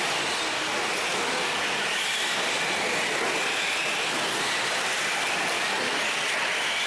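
Several electric 4WD short-course RC trucks racing on a dirt track: a steady wash of high-pitched motor whine and tyre noise, the whine rising and falling in pitch as the trucks speed up and slow.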